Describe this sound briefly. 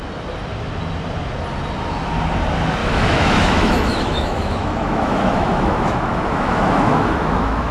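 Road traffic: cars driving along a town street.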